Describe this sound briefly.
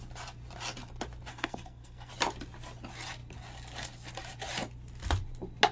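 A cardboard Panini Mosaic basketball card box being opened by hand: wrapping torn and crinkled, with scattered taps and knocks.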